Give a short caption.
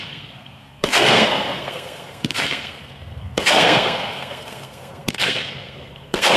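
Legend Fireworks Hit Team 200-gram cake firing.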